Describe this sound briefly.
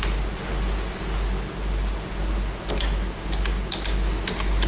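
Computer keyboard keys tapped in short, irregular clusters as numbers are typed into fields, over a steady low electrical hum.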